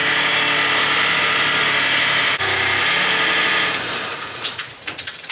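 Skid steer engine running with a steady whine over it while the loader lift is worked but does not raise, which the owner suspects is a valve let go in the valve bank. The engine dies away about four seconds in, followed by a run of clicks and knocks.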